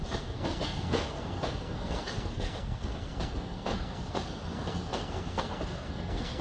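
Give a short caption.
Passenger train coaches rolling along the track, heard from an open doorway: a steady rumble of steel wheels on rail with a continuous rapid clatter of clicks as the wheels cross rail joints.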